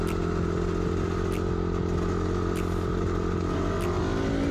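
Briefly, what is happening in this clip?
Off-road vehicle engine running steadily at trail-riding speed, close and loud.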